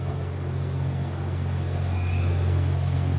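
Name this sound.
train engine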